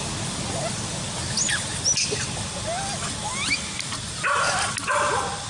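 A dog barks twice in quick succession a little past halfway through, a short, sharp pair of barks. Faint high squeaky calls come before them.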